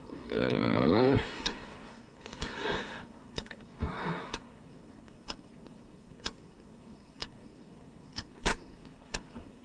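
A sleeping man snoring: one long snore that falls in pitch, then two softer, breathier snores. A clock ticks about once a second throughout, with two sharper clicks, one near the start and one near the end.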